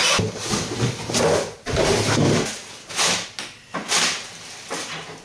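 Cardboard packaging being lifted, scraped and set aside, then a plastic bag crinkling as it is pulled off a radio-controlled truck: a run of short handling sounds, quieter towards the end.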